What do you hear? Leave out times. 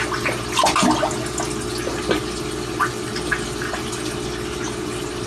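Aquarium water: scattered drips and small splashes at the tank surface over a steady low equipment hum.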